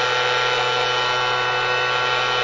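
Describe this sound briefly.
Casdon toy Dyson cordless vacuum's small electric motor and fan running at a steady pitch, a whine made of several tones.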